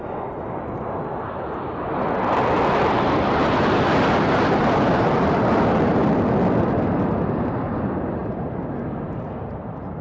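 Jet engines of a low formation of military jets passing over, a steady rushing noise that swells sharply about two seconds in and fades over the last few seconds.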